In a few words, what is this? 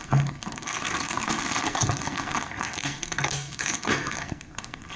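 plastic film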